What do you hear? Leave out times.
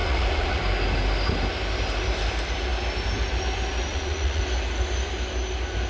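Two diesel-electric locomotives, a G class and an XR class, running light engine with no wagons.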